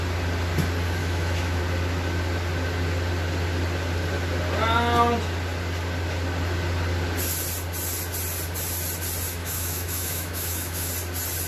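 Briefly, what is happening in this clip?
Aerosol can of Rust-Oleum Peel Coat hissing as a coat is sprayed on in passes.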